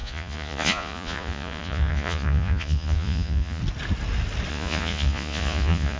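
Wind buffeting the microphone of a camera on a mountain bike riding downhill, a gusty low rumble that grows heavier about two seconds in. Many short sharp ticks and rattles from the bike and its tyres on the dirt trail run through it.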